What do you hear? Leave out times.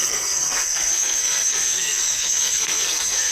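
Steady high-pitched drone of insects, crickets or cicadas, holding one pitch throughout.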